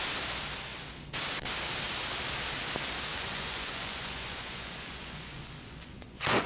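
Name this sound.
TV static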